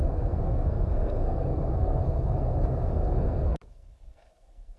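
Steady, loud road and engine noise inside a moving car. It cuts off abruptly a little under four seconds in, giving way to much quieter outdoor sound with a few faint low knocks.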